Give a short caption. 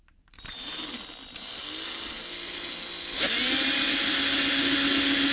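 Small electric drill boring a hole through a cast epoxy-resin pendant.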